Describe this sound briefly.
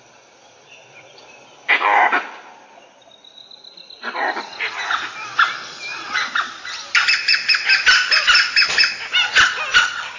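Animal alarm calls.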